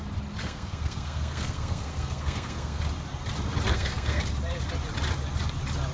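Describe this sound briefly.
Diesel engine of a 2006 IC CE300 school bus, an International DT466E, running steadily at cruising speed, heard from inside the bus, with a low even drone and occasional sharp clicks.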